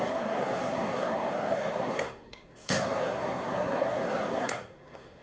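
Handheld butane torch flame hissing steadily as it is passed over wet acrylic pour paint. It cuts off about two seconds in, is relit with a sharp click a moment later, and runs for about two more seconds before it stops.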